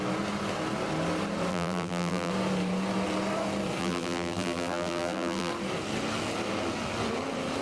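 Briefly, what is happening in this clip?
Several demolition derby cars' engines running and revving together, pitch rising and falling as the cars drive and ram each other, with occasional brief knocks of collisions.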